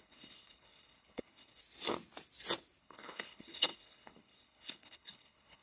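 Soft, scattered snaps, clicks and rustles of wild mushrooms being plucked by hand from leaf litter, several in a row over a few seconds. A faint high insect trill comes and goes in the background.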